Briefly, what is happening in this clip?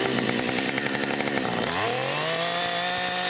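Husqvarna 550XPG two-stroke chainsaw running. First a rattling, clattering stretch as the chain bites into a porcelain cup and shards on a wooden board.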